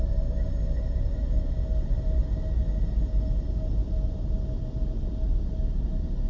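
A steady deep rumble with a held mid-pitched hum over it, unchanging and without any strokes or breaks.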